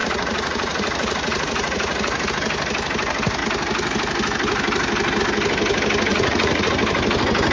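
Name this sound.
tractor engine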